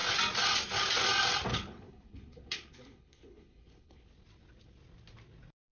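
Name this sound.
transformer assembly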